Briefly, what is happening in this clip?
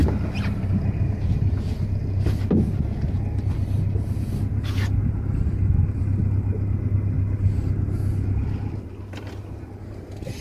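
Small fishing boat's motor running steadily with a low hum, with a couple of sharp knocks on the boat.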